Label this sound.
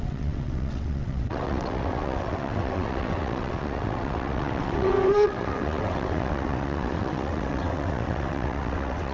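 steam whistle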